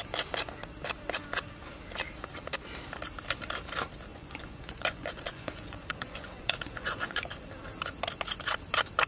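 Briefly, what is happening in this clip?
Knife cutting through the shell of a cooked king crab: a quick run of sharp clicks and cracks. Later come a few louder, longer cracking and wet squelching sounds as the shell is pried apart by hand.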